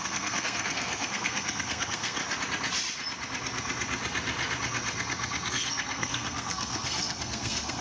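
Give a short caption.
Turbocharged 35 hp diesel engine of a homemade công nông farm vehicle running steadily, with a fast, even beat and a few brief dips in level.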